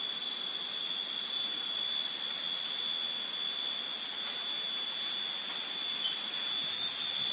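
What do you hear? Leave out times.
Crickets trilling steadily in a forest: one unbroken high-pitched note over a soft hiss.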